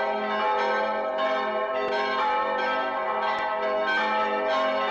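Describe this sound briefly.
Church bells ringing a fast peal of overlapping struck notes.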